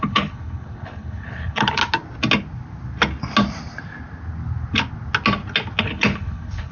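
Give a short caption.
Irregular sharp metal clicks of a wrench working the brake line flare nuts on a master cylinder as the lines are tightened, some clicks coming in quick pairs.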